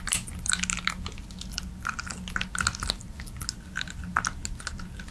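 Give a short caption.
A pen drawing on a clear sheet: short, irregular scratchy strokes and light ticks of the tip on the surface, over a faint low hum.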